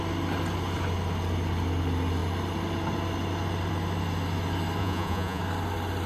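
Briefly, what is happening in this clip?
Heavy construction machinery's diesel engine running steadily.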